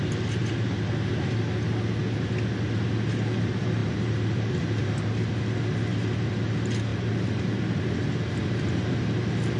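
Steady cabin noise of a Boeing 767-300ER taxiing, heard from a window seat over the wing: a constant low engine hum under an even rush of engine and air noise.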